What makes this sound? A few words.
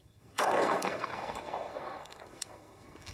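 gunshot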